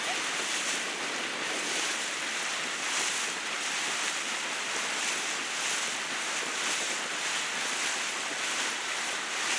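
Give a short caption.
Wind buffeting the microphone over a steady wash of water around an outrigger canoe being paddled.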